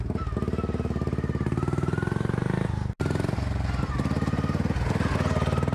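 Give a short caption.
Cub Cadet 122 garden tractor's engine, built up as an off-road mud mower, running under load as it is driven over a rough trail, its pitch rising and falling as it revs up and eases off.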